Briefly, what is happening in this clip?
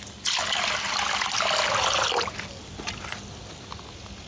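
Water poured briefly from a plastic container onto raw rice in a plastic basin.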